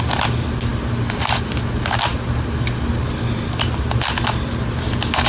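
Plastic Fisher cube, a twisty puzzle, having its layers turned by hand: about ten short plastic clacks, spaced unevenly, as the faces are twisted and snap into place.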